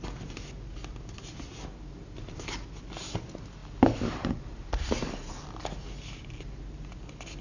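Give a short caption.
Small cardboard earbud boxes being handled: soft rubbing and sliding of fingers and card.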